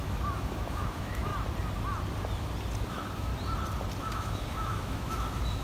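Birds calling: short, thin call notes scattered at first, then a run of quick repeated calls from about halfway through, all faint over a low, steady background rumble.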